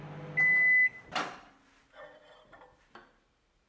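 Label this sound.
microwave oven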